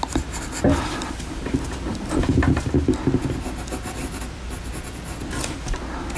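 Pencil scratching on paper in faint, short strokes as lines are drawn: one stroke about half a second in, a run of strokes a little later, and a few more near the end.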